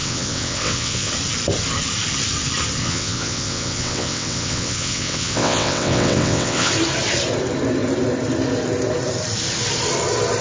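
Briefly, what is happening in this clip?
Kitchen faucet running into a stainless steel sink while dishes are washed and rinsed.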